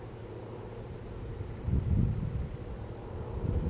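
Wind buffeting the microphone in two low rumbling gusts, the first about two seconds in and the second near the end, over a faint steady hum.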